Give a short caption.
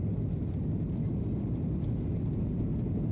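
Steady low rumble inside the cabin of a Ryanair Boeing 737-800 as it rolls along the runway: its jet engines running with the noise of the wheels and airframe.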